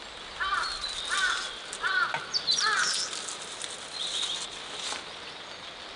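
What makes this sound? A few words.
crow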